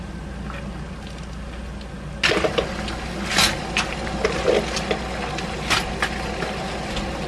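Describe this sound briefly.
Kitchen utensils clinking and knocking against a pot and ceramic bowls as soup is stirred, ladled out and served.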